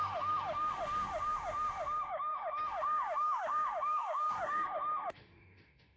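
Police siren wailing in quick, repeated falling sweeps, about three a second, that cut off suddenly about five seconds in.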